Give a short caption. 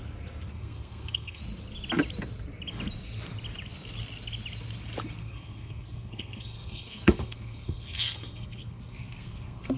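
Outdoor ambience: scattered short bird chirps and a few sharp knocks over a low steady hum.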